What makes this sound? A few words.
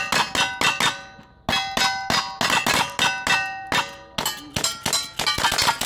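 gunfire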